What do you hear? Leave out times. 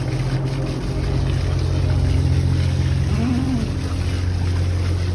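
Water from a garden hose spraying and splashing onto a lamb's wool and the concrete floor as the lamb is washed, with a steady low hum underneath.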